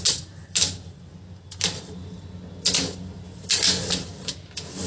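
Plastic brush-pen markers clicking and knocking together as a hand picks them up and sets them down on paper: about eight to ten sharp clicks at irregular intervals.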